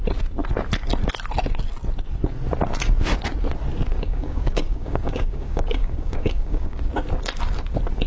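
Close-miked biting and chewing of soft, cheese-topped filled toast: a bite at the start, then continuous moist chewing full of small wet mouth clicks and crackles.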